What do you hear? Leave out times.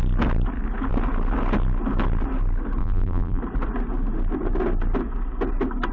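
Strong wind buffeting the microphone and water rushing and splashing past the hull of a sailing keelboat heeled in a blow, with frequent sharp knocks and hits throughout.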